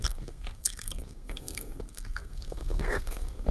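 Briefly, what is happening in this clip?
Bites and chewing of thick-crust cheese pizza, a run of irregular crisp clicks and crunches.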